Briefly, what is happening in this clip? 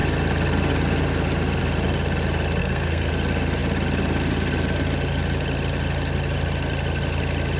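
Engine of an old Vermeer stump grinder running steadily at a constant speed.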